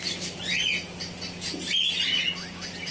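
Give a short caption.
A group of caged budgerigars chattering: many quick, overlapping chirps and squawks with no break.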